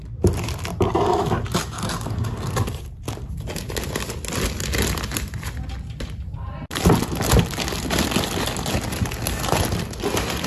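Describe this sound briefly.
Clear plastic wrap on a cardboard box crinkling and tearing as it is cut with scissors and pulled off, with scattered clicks and taps from handling the box.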